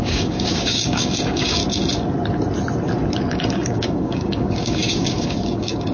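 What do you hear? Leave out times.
A cat crunching and chewing dry kibble from a tray, in irregular clusters of small crunches, over a steady low hum.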